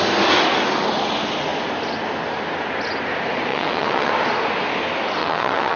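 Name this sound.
traffic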